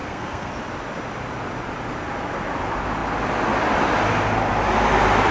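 A road vehicle approaching, its engine hum and tyre noise growing steadily louder toward the end.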